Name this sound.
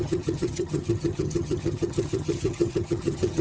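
boat engine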